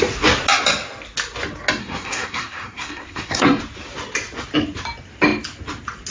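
Close-up eating sounds at a meal: noodles slurped and chewed, with metal chopsticks and spoons clicking irregularly against bowls and a metal tray.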